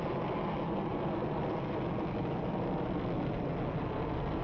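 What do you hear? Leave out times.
Atlas-Agena rocket's engines firing at liftoff and through the climb.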